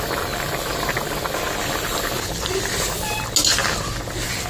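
Turmeric-yellow curry gravy boiling hard in an iron kadai, a steady bubbling and popping: the water has come to a full boil, ready for the fish. A ladle knocks once against the pan about three seconds in.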